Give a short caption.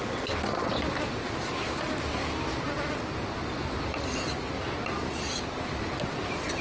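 Small kitchen knife slicing through soft pig blood curd and tapping on a wooden chopping block.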